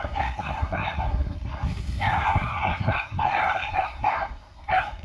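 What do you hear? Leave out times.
A pack of beagles baying on a rabbit's track, many short cries overlapping one another, with wind rumbling on the microphone.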